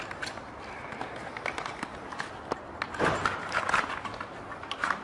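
Plastic wrapping crinkling and rustling as it is handled, in irregular crackles with a louder burst a little past halfway.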